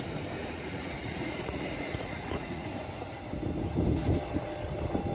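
Passenger train coaches rolling past on the track, the wheels clattering over the rail joints as the train draws away. A few louder knocks come about four seconds in as the last car goes by.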